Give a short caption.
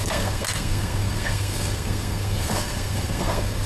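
A handful of light clicks and scrapes from a steel tissue blade and a polymer clay sheet being handled on a glass work board.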